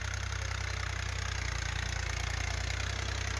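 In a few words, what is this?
tractor engine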